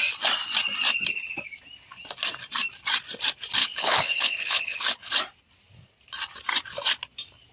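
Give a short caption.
Carrot being grated on a stainless-steel hand grater: runs of quick rasping strokes across the metal teeth, broken by short pauses.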